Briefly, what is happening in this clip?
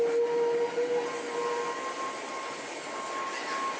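Compressed-air paint spray gun hissing as it sprays, the hiss breaking off briefly a few times, over a steady high whine.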